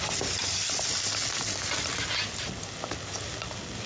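Food sizzling in a hot frying pan, with scattered sharp pops and crackles. It is louder for the first two or three seconds, then settles to a quieter sizzle.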